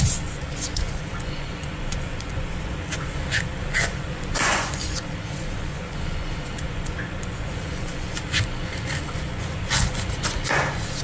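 A kitchen knife is cutting through a large zucchini on a plastic cutting board. There are a handful of separate knocks as the blade meets the board, the loudest about four seconds in and several close together near the end, over a low steady hum.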